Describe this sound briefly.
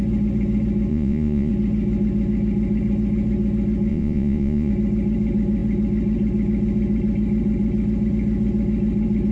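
Dodge Ram 1500's 5.7 L Hemi V8 idling steadily just after a cold start, heard at the dual exhaust tips.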